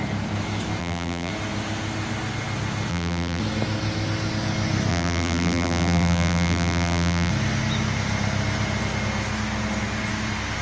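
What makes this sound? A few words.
motorcycle engine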